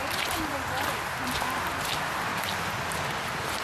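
Footsteps on a dirt forest trail while walking, short scuffs of shoes on the path every half second or so over a steady outdoor hiss.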